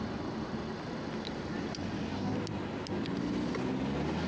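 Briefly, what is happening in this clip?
A motor vehicle passes close by in city traffic.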